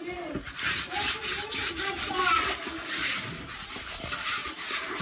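Hands rubbing and scraping flour-tortilla dough against a granite countertop: a string of gritty, rasping strokes.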